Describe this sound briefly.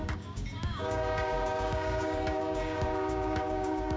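CSX diesel locomotive's multi-note air horn blowing for a grade crossing.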